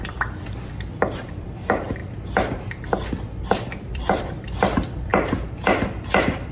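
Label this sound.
knife chopping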